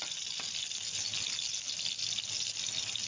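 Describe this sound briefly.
Chopped garlic sizzling in hot oil in a wok.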